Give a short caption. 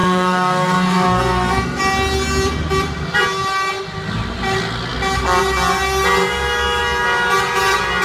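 Many truck air horns blaring together in long, overlapping blasts, with the engines of heavy trucks running underneath: protest honking from a truckers' strike convoy.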